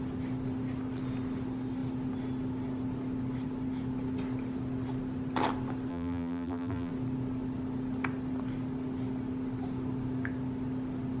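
A steady low mechanical hum, with one sharp click about five and a half seconds in and a fainter tick a little later.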